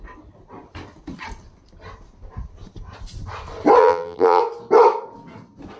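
A dog barking four times in the second half, in short bursts about half a second apart. Before the barks there are only faint clicks and scuffles.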